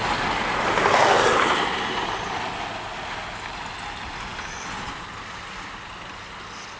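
Wind and road rush from travelling along a forest road: a loud rush cuts off abruptly under half a second in, then a softer rushing swells briefly and fades away.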